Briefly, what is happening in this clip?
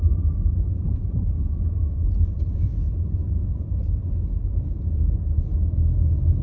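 Steady low rumble of a car's engine and tyres heard from inside the cabin while it drives along a road.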